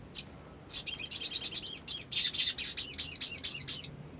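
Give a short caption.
Olive-backed sunbird (sogon) singing.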